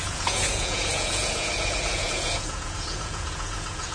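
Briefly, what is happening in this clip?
Car-wash high-pressure washer pump running steadily.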